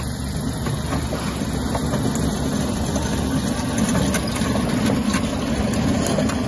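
Loaded hand pallet jack rolling across asphalt: a steady low rumble with scattered light clicks.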